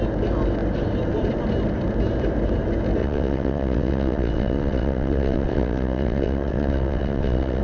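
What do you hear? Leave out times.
Steady road and engine noise of a car cruising at expressway speed through a tunnel, heard from inside the cabin. It is a constant low rumble with no sudden events.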